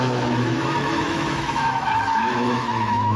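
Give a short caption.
Car engines revving hard, their pitch climbing and falling again and again.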